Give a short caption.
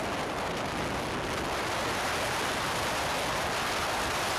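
Heavy wind buffeting the microphone on a moving ride, with the vehicle's running and road noise underneath, steady throughout.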